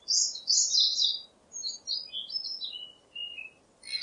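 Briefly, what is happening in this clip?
Songbirds singing.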